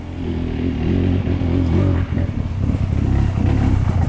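Husqvarna enduro dirt bike engine idling steadily, with a brief rise and fall in revs about two seconds in.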